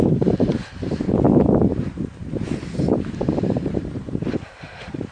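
Wind buffeting the microphone in uneven gusts, with a rustling, rumbling noise that swells and drops every second or so.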